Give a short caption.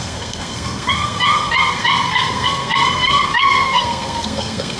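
A steady faint trickle of water.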